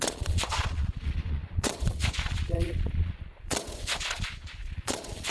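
Four suppressed 5.56 rifle shots from an IWI X95 Tavor bullpup fitted with an OSS HX-QD flow-through suppressor. They are fired one at a time, about one and a half to two seconds apart, and each shot has a brief echo.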